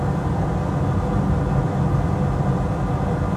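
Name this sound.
hum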